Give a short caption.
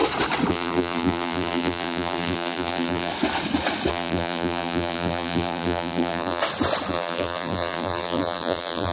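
Swimmer's freestyle flutter kick.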